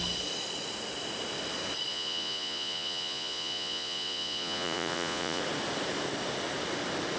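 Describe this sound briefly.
MiG-29's twin turbofan engines running on the ground.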